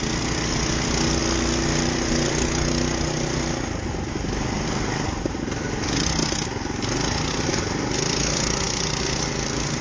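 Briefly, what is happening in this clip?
Small single-cylinder 212cc four-stroke mini bike engine running under load on a trail ride. Its pitch rises and falls with the throttle and drops off briefly a few times, over steady rushing noise.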